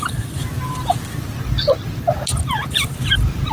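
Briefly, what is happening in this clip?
Grey francolins giving soft, scattered short chirps and clucks.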